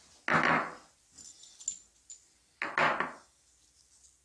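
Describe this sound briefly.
Zinc-plated bolts being set down one by one on a wooden bench top.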